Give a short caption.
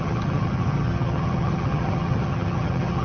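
Steady low mechanical hum of a running motor.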